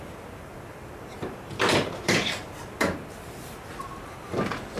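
Wooden boards knocking and clacking against each other and the workbench as they are handled and set in place, a series of sharp knocks starting about one and a half seconds in.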